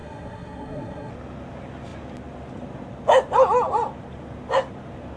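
A dog barking, a handful of short barks in quick succession starting about halfway through, over a steady low hum.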